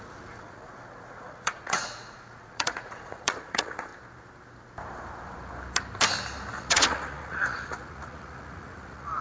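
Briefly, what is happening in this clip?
Skateboard sounds: wheels rolling on concrete and sharp clacks of the board and trucks striking the concrete and a metal flat bar.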